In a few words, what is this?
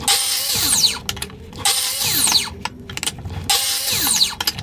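mitre saw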